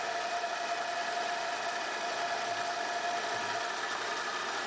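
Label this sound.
band saw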